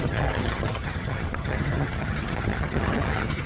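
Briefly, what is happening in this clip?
Mountain bike riding down a bumpy forest dirt trail: tyres rolling over dirt and roots, the bike rattling and clicking over the bumps, with wind rushing over the microphone.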